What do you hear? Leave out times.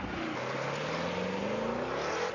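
Twin-turbo 427 V8 of a Lingenfelter Corvette revving hard.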